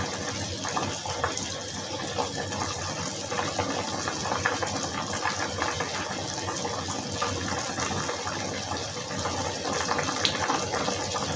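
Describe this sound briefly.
Soybean and potato curry boiling in a kadhai: a steady, fine bubbling of the cooking liquid.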